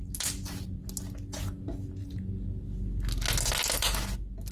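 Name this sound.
slime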